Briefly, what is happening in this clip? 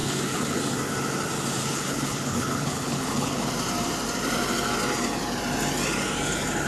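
Swaraj 960 FE tractor's diesel engine driving a paddy thresher, both running steadily at working speed as paddy is fed into the threshing drum.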